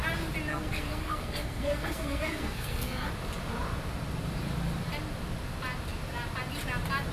泰順公園, Taipei City - in the Park
Traffic Sound, in the park
3 July, ~19:00